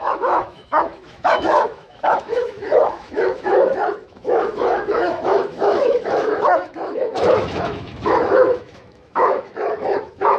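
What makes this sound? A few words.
dog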